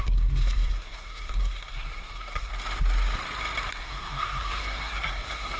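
Baja mini bike's small engine running steadily under way, with wind buffeting the microphone. Two sharp thumps, about a third of a second in and about three seconds in, come from the bike jolting over bumps.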